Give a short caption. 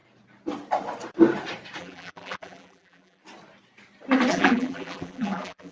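Marker pen squeaking and rubbing on a whiteboard in short, irregular strokes of handwriting, with brief pauses between words.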